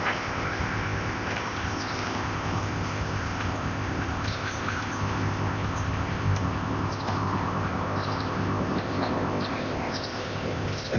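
City street ambience: a steady wash of traffic noise that swells slightly in the middle, with short high chirps scattered through and a single sharp knock near the end.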